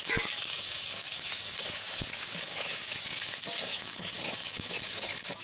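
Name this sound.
frying food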